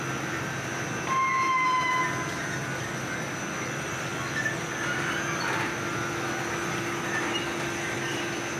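Rotary trash rake screen running: a steady mechanical hum, with a short high squeal about one and a half seconds in that is the loudest moment, and a few fainter squeaks later.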